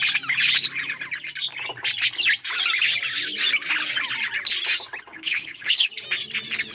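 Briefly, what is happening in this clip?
A flock of budgerigars chirping, with many birds calling over one another without pause in a dense run of quick, high chirps and warbles.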